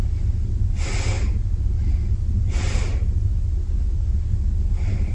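A man breathing audibly while holding a stretch: three breaths about two seconds apart, over a steady low hum.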